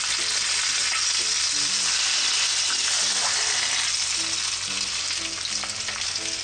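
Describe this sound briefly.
Floured chicken breasts frying skin-side down in melted butter in a frying pan: a steady sizzle with a few small crackles.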